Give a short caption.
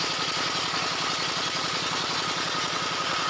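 Home-built bench circular saw with a 24-inch blade ripping a timber beam lengthwise, its drive engine running steadily underneath.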